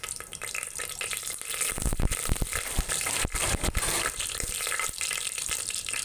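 Whole spices (bay leaf, cloves, cardamom, shahi jeera and cinnamon) sizzling and crackling in hot oil and ghee in an aluminium pressure cooker, the first step of tempering. The sizzle grows louder about one and a half seconds in.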